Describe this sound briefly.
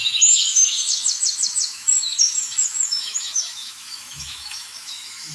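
A songbird singing in bouts of rapid high trills and chirps, with short pauses between the bouts.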